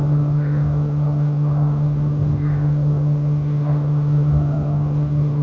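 A steady low mechanical hum, even and unbroken, with a few faint soft touches over it.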